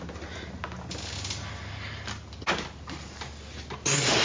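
Plastic baby powder bottles squeezed and shaken upside down over plastic tubs, puffing powder out with a faint hiss, then a louder, short airy puff about four seconds in.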